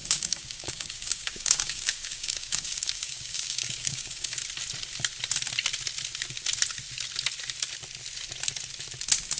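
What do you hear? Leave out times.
Wood fire in a fireplace crackling: irregular sharp pops and snaps over a soft hiss, with a low steady hum underneath.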